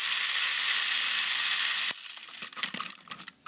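Battery-powered Trackmaster Thomas toy engine running on plastic track close by: a steady high-pitched whirring hiss from its motor and wheels that cuts off abruptly about one and a half seconds in, leaving faint clicks and rattles.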